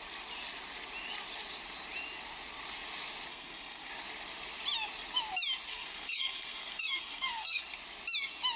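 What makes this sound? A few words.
swan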